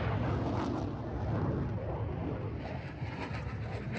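Several fighter jets flying overhead: a steady jet-engine rumble, heaviest in the low end, with a few sharp clicks near the end.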